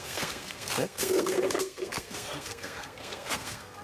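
A voice crying out, held for about half a second, over rustling and crackling of leaves and brush underfoot.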